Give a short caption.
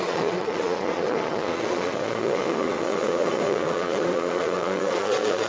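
Inside an Ohmi Railway electric railcar (Moha 224): a few clicks and knocks and a steady hum at standstill.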